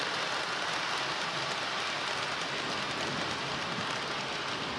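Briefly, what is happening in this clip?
OO-gauge model trains running over the layout's track.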